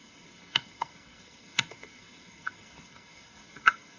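Several faint, sharp clicks of a computer mouse at uneven intervals, the loudest near the end, over a faint hiss.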